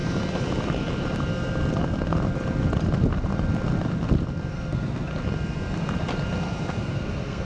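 Steady low engine rumble, with wind on the microphone.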